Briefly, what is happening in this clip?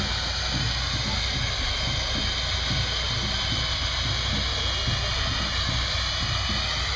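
Stihl chainsaw cutting into a block of ice.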